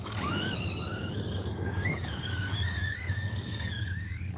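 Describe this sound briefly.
Brushless motor of a Team Associated Rival MT8 1/8-scale RC monster truck on a 6S battery whining, the pitch rising and falling with the throttle over the rush of the tyres on the ground.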